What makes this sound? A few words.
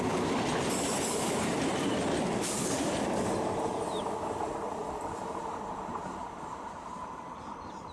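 train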